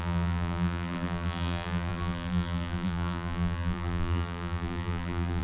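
Steady road traffic noise: a low engine rumble from passing and idling vehicles, with a couple of faint clicks about two and a half seconds in.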